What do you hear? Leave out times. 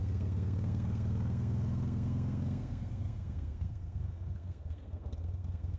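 2007 Harley-Davidson Softail Custom's Twin Cam 96 V-twin running under way.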